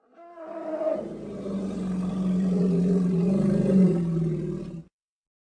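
Hippopotamus roar from a film soundtrack: one long, low, pitched bellow that swells, lifts in pitch briefly near its loudest point, and cuts off suddenly.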